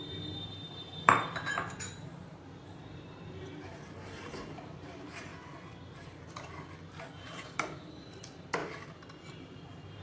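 A steel spoon stirring a soupy pot of greens and knocking against the metal pot, with a quick cluster of sharp clinks about a second in, then single clinks every second or so.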